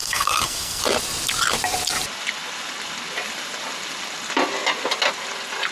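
Chopsticks clicking and scraping against a stainless steel bowl, sharp quick clinks; then a faint steady sizzle of beef steak pieces frying in a pan on a portable gas burner, with a few more utensil clinks about four and a half seconds in.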